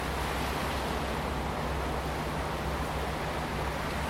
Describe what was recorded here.
Sound of the waves, At the beach, Zoom H2n MS+XY